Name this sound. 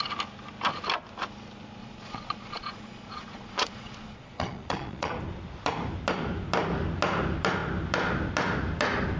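hammer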